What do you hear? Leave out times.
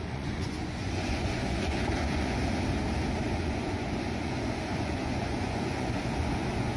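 Wind buffeting the microphone over a steady low rumble.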